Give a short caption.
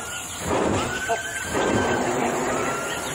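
Great hornbill wingbeats in flight.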